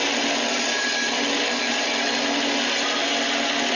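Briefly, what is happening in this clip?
Band saw running steadily, its blade cutting through a reclaimed cedar board.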